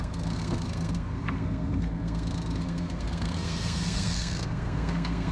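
A 48-foot fishing boat's engine running steadily, a low even hum, with a spell of hiss about halfway through.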